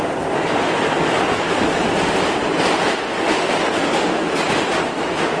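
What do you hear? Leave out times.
New York City subway car running through a tunnel, heard from inside the car: a steady, loud rumble of wheels on rail.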